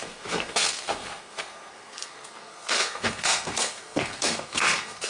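Foil Magic: The Gathering booster pack being kicked and juggled with the feet: a string of sharp, irregular crinkles and taps, loudest and most frequent between about three and five seconds in.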